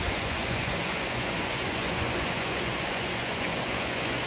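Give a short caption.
Steady rush of water pouring and churning into a polar bear's pool, with a few brief low thumps.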